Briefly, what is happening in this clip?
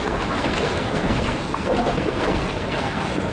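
Paddle strokes and choppy seawater splashing and sloshing around a small boat's hull.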